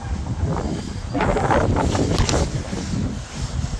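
Wind buffeting the phone's microphone, with one sharp knock a little past halfway: a football being struck from range, a mishit shot.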